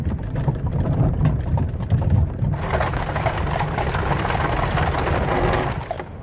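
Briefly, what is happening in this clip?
Horse-drawn carriage rolling over cobblestones.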